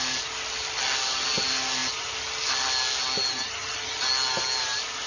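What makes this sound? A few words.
angle grinder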